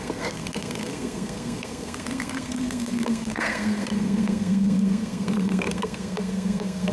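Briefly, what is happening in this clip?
Wood frogs calling in a pond: scattered short, sharp clucks and clicks.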